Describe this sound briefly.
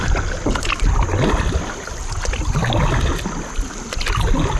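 Paddling a small boat on a creek: irregular paddle strokes and water splashing.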